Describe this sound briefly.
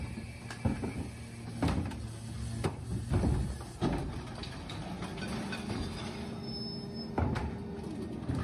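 A New Way rear-loader recycling truck's engine running steadily while recycling carts are tipped into its hopper by the cart tipper, with repeated bangs of the carts and clatter of recyclables and cardboard dropping into the hopper.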